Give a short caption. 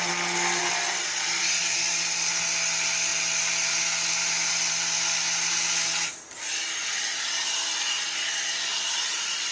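Electric stick blender running in a stainless steel pot of soap oils and lye, blending the batter toward trace.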